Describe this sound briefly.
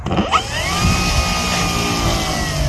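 RC Spitfire's motor and propeller spinning up as the throttle is opened.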